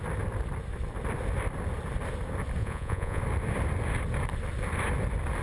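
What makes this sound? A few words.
wind noise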